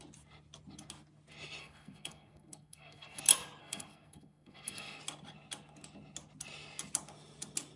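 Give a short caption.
Irregular sharp metallic clicks and taps, with some light rubbing, from a hex key worked in the adjusting cap screws of a lathe collet chuck while the chuck is turned by hand on the spindle. The chuck is being trued against a dial indicator.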